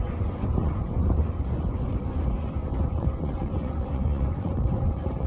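Steady rumble of wind buffeting the microphone, with tyres rolling on tarmac, from a bicycle riding along the road.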